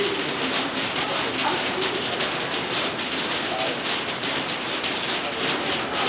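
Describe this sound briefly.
Steady patter of rain falling, an even hiss with many fine drop ticks, with faint short tones now and then.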